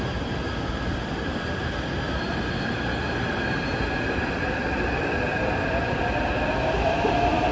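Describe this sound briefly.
Taipei Metro C371 train at a platform.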